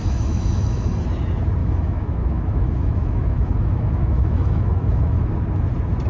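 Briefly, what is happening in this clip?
Steady road and engine rumble of a moving car, heard from inside the cabin.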